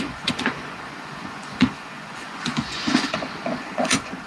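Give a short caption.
Scattered small clicks and rustles as a charging cable is handled and plugged in.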